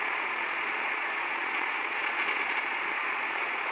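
Steady, even hiss of the recording's background noise, with no speech.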